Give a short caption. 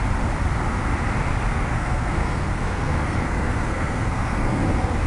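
Steady rush of wind and propeller noise on the onboard microphone of an electric radio-controlled plane in level flight, heaviest in the low rumble.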